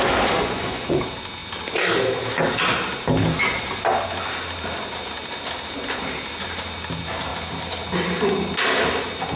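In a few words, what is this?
knocks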